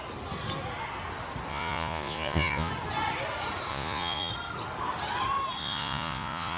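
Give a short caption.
Indoor volleyball play echoing in a large hall: balls being struck and bouncing, short shoe squeaks on the court, and the chatter and calls of players and spectators throughout.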